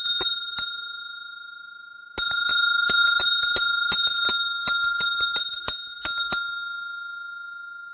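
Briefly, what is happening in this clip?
A shaman's hand bell with a wooden handle, rung to open a gongsu (spirit-message) divination.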